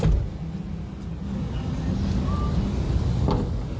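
Two sharp thumps, a loud one just after the start and a softer one about three seconds later, over a low steady hum.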